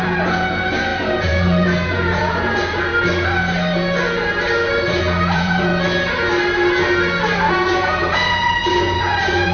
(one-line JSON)
{"title": "台北大橋, 大同區, 台北市 - Under the bridge", "date": "2017-06-05 19:05:00", "description": "Traditional temple festivals, Under the bridge, “Din Tao”ßLeader of the parade, Firecrackers", "latitude": "25.06", "longitude": "121.51", "altitude": "12", "timezone": "Asia/Taipei"}